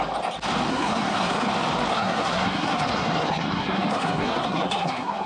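A poultry barn's chain feeder runs fast along the hens' feed trough while the hens are being fed, a loud, steady mechanical noise. It briefly dips about half a second in.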